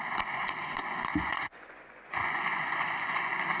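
Applause in a parliamentary chamber: about six sharp, separate hand claps close by, roughly three a second, then the sound cuts out briefly, then steady applause from many hands across the benches.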